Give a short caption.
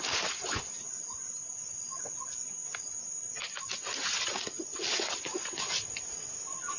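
Steady high-pitched drone of insects, with scattered short knocks and clicks from someone handling and measuring sawn timber.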